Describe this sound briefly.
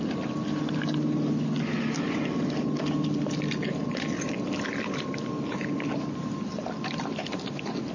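Doberman eating raw food, a pig ear and chicken hearts: wet chewing, licking and biting with many sharp clicks, over a faint steady low hum.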